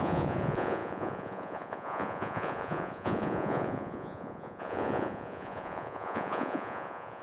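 Explosions and gunfire of urban combat: a loud blast at the start that rumbles away, then a string of sharp bangs every second or two, each trailing off in echo.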